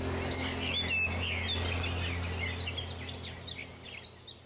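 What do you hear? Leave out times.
Small birds chirping and twittering over a steady low hum, the whole sound fading out gradually to silence.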